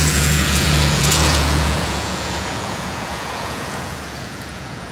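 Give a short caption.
City street traffic: vehicle engines running and passing steadily.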